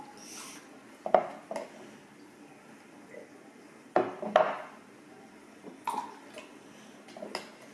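Hard plastic measuring cups and a plastic jug being handled, knocking and clattering against the table and each other in a few separate bumps, the loudest about a second in and around the middle.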